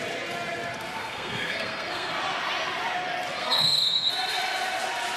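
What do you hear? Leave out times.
Basketball bouncing on a hardwood gym floor during a game, with the voices of players and spectators carrying through the echoing hall.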